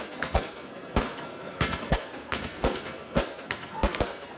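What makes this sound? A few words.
firecrackers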